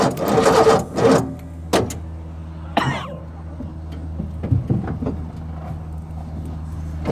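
Truck starter motor cranking hard for about a second and a half on current fed through thin makeshift boost wires, which overheat and smoke, then it stops. A few clicks follow, then a louder thump near the end, over a steady low hum.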